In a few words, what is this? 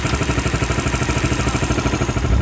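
engine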